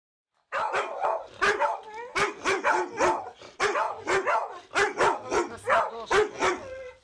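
Dogs barking over and over in quick succession, about two barks a second, starting about half a second in.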